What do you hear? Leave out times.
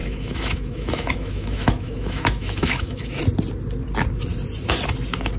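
Stack of Topps baseball cards being thumbed through one card at a time.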